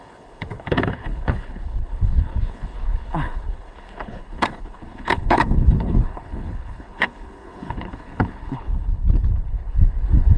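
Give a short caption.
MaxxAir II plastic RV vent cover being handled and fitted onto its roof brackets.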